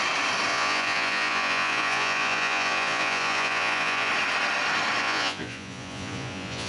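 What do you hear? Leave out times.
Handheld kitchen blowtorch flame burning with a loud, steady rush as it chars a piece of carrot.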